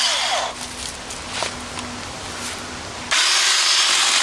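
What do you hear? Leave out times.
Ryobi 40-volt battery-powered electric chainsaw cutting into a dead log.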